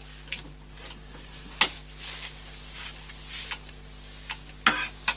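Wood lathe running slowly with a large, unbalanced green-wood blank: a steady motor hum with irregular sharp clicks. The clicks come from a small protruding piece of the spinning blank knocking against the tool rest.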